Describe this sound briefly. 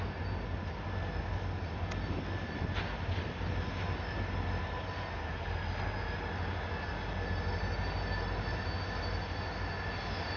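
Reading & Northern diesel locomotives moving slowly through yard track: a steady engine rumble with sustained high-pitched wheel squeal from the curves and switches.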